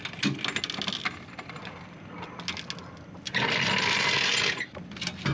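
Floor jack being lowered from under a car's rear lower control arm: a run of metallic clicks and clanks, then a harsh noise lasting about a second, about three and a half seconds in.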